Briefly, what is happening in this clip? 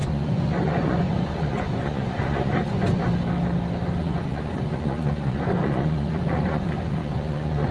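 Oxy-acetylene brazing torch burning steadily as the compressor's copper pipe joints are heated to unbraze them, over a steady low machine hum, with a few faint clicks.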